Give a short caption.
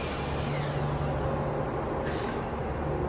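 Steady low machine drone from deck-building work next door.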